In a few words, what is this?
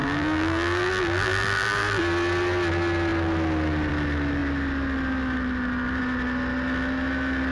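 motorcycle engine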